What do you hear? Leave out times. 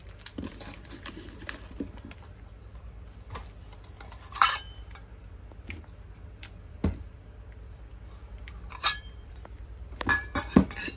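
Hard candies and their containers being handled.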